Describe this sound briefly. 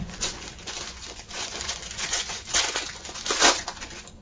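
Foil trading-card pack wrapper being torn open and crinkled by hand, in irregular crackles and rips.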